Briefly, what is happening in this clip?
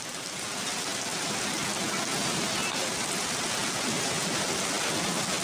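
Heavy rain falling steadily: a dense, even hiss of rain on wet pavement and parked cars.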